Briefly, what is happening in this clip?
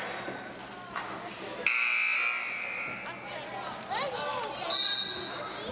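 Basketball game sounds in a school gymnasium: a crowd talking and calling out.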